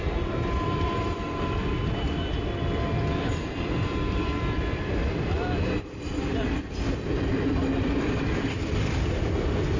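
Passenger train coaches of the Gaya–Patna Intercity Express rolling past close by: a steady rumble of wheels on the rails, with thin high wheel squeals coming and going.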